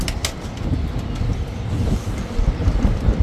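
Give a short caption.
Corrugated plastic conduit rustling and clicking as a solar cable is worked into it by hand.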